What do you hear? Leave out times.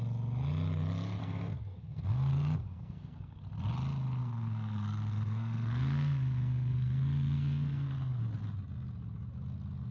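Formula offroad competition buggy's racing engine revving hard, its pitch climbing and falling again and again as it powers up a steep dirt hill climb.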